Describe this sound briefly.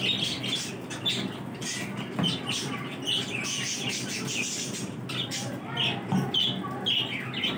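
A flock of budgerigars chirping and chattering, with flutters of wings as they hop and fly about.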